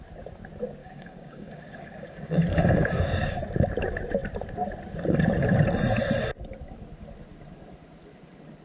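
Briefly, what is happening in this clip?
Scuba diver breathing through a regulator underwater.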